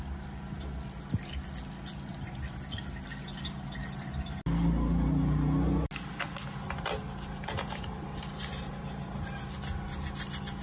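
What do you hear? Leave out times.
Water trickling in a thin stream from a plastic sachet onto boiled hibiscus petals in a plastic sieve. Later, a couple of light clinks of a metal spoon against a pot.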